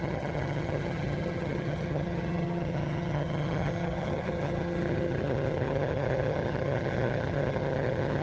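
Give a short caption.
BMW R1200GS's air-and-liquid-cooled boxer twin engine running under way, with road and wind noise.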